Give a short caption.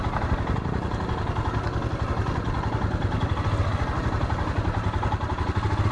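Royal Enfield Himalayan's single-cylinder engine running and being revved as the heavy motorcycle is driven through deep mud, swelling louder a couple of times mid-way.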